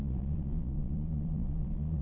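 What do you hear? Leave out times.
Nissan Hardbody pickup truck cruising at a steady speed, heard from inside the cab: a steady engine hum over low tyre and road rumble.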